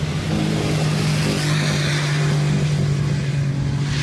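Off-road buggy's engine running hard at high, steady revs, its note swelling up about half a second in and holding at nearly one pitch.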